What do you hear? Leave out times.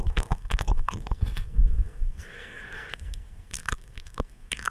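Cupped mouth sounds made with both hands around the mouth pressed close to a foam-covered microphone.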